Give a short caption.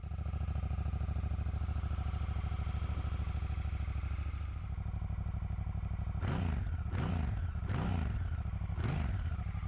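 Honda Africa Twin CRF1000 DCT's parallel-twin engine running on its stock exhaust, with deep idle and short throttle blips.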